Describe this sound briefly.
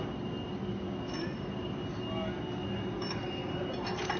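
HYTORC battery-powered torque wrench running up the nuts on a bolted pipe flange, on the first tightening pass at about 210 foot-pounds. There are three runs of motor whine.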